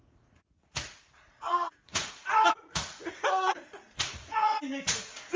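A run of sharp slaps starting about half a second in, five or six in all, each followed by loud yelling voices.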